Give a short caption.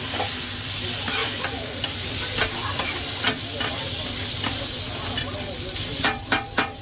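Chopped meat sizzling on a flat-top griddle while a metal spatula scrapes and taps through it and against the steel plate.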